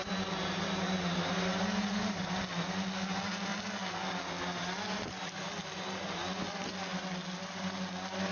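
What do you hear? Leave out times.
Rotors of a SONGBIRD VTOL drone lifting off and hovering: a steady buzzing hum whose pitch wavers slightly as the rotors adjust.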